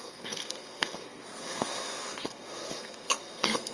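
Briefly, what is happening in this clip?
Toddler drinking milk from a sippy cup close to the microphone: noisy breathing through the nose between sucks.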